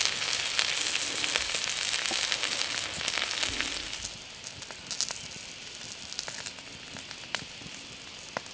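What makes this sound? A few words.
frying meat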